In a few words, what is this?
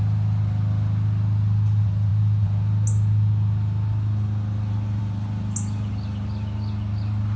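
northern cardinal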